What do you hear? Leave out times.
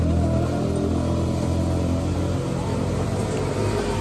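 A motor vehicle's engine running with a deep, steady hum.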